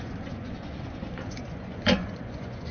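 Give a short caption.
Livestock bleating.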